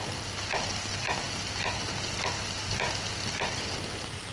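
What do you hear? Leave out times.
Knife dicing a carrot on a cutting board.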